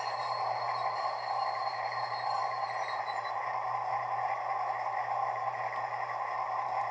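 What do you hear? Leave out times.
Model locomotive sound decoder playing a V160 diesel engine sound (Doehler & Haass sound project) through the small speaker of a Brawa V320 model: a steady diesel running sound while the model stands still.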